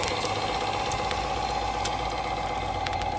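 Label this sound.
RC truck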